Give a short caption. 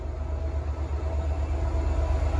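Leslie RS5T five-chime air horn sounding long held blasts, edited in over the deep rumble of a departing V/Line N class diesel locomotive.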